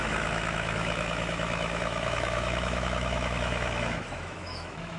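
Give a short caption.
Forage harvest machinery running: a Claas Jaguar SF80 forage harvester chopping maize beside a tractor and trailer, a steady machine hum with strong held tones.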